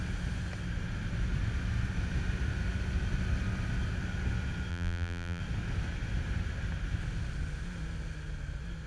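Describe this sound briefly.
Kawasaki Zephyr 750's air-cooled inline-four engine running on the move, with wind noise.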